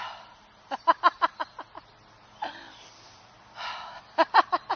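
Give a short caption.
A woman laughing in repeated runs of quick 'ha-ha-ha' pulses, with breaths and gasps between the runs; deliberate laughter-yoga laughter. Birds chirp in the background.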